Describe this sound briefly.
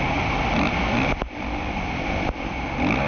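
Motocross bike engine being ridden hard, its pitch repeatedly climbing and falling as the throttle opens and shuts, with a few brief sharp drops.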